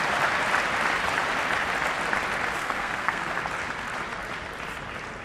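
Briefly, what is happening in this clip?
Arena crowd applauding.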